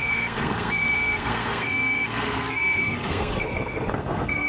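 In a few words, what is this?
backup alarm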